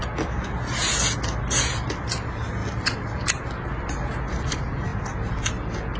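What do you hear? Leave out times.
A person eating close to the microphone: chewing and mouth sounds, with many short wet clicks and smacks scattered irregularly, over a steady low hum.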